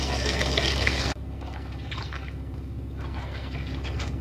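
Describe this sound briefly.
A knife cuts thin cassava slices against a wooden board.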